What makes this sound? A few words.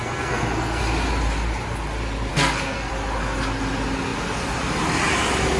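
road traffic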